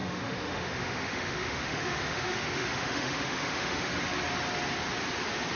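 Rubber-tyred MR-73 metro train running past along the platform: a loud, steady rumble of its tyres and traction motors, with faint whining tones coming and going in it.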